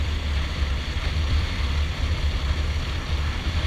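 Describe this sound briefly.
Stallion Centaur 250 Max motorcycle cruising at road speed, its engine running steadily under a constant rush of wind and road noise.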